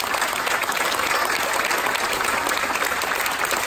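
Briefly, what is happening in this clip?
A large crowd applauding, the clapping starting at once, holding steady and loud.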